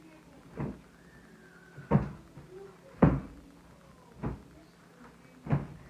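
Six soft thumps about one a second, the loudest near the middle, as clothes and a pillow are dropped and pressed onto a bed while it is being made up.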